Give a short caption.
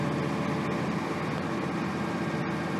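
Inside a 1990 Nissan Diesel RM bus (P-RM81G), its FE6 six-cylinder diesel and gearbox running hard under way with a whine, the bus noted for gear whine and high revving. The note rises slowly.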